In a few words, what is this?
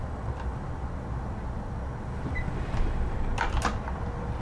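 keyboard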